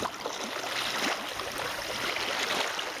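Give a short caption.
Water rushing and splashing against a kayak's hull as it runs downwind through wind-driven chop at about 7 km/h, heard from right at the waterline.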